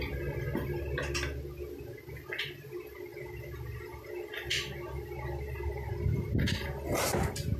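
Handling sounds of a power cord being taken out of its plastic wrapping: scattered light clicks and rustles, with two louder knocks about six and a half and seven and a half seconds in, over a faint steady hum.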